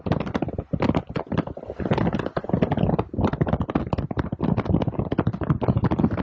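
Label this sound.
clicking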